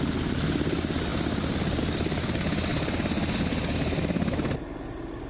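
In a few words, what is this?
helicopter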